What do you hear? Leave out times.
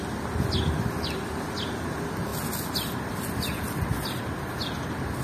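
Small bird chirping.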